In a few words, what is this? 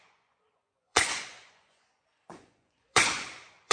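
gunshot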